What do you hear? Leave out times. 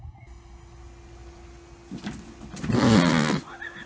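A cat falling off a carpeted cat tree, landing with thumps and knocks.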